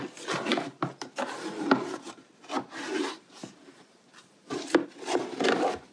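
Plastic dough tub and scraper being handled on a work board: a string of irregular scrapes, rubs and light knocks, some louder strokes near the start, around two seconds in and about five seconds in.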